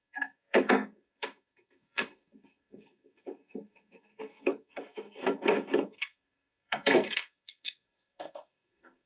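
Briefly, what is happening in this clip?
Screwdriver backing screws out of the rear of a Commodore SuperPET's case: scattered clicks and scrapes.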